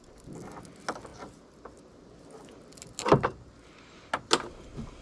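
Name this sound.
hand tools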